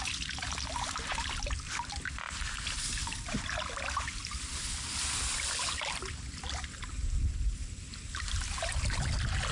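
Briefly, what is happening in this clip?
Shallow muddy water splashing and sloshing in irregular bouts as a woven bamboo basket is pushed and lifted through a flooded rice paddy, with water trickling back out through the weave and a few light knocks.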